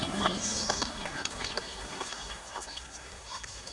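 Chickens calling softly: many short, high, falling chirps scattered throughout, with a few faint knocks.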